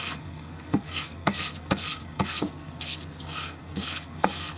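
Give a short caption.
Steel knife blade stroked back and forth on a sheet of sandpaper laid flat on a bench, sharpening it.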